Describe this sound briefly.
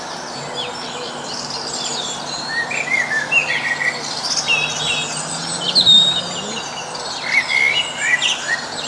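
Several small birds singing and chirping in quick, overlapping phrases over a steady background hiss.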